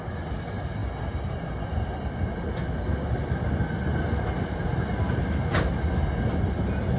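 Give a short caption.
SEPTA push-pull commuter train coaches rolling past close by, a steady wheel-and-rail rumble with a faint high squeal.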